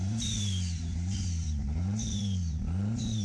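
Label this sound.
car engine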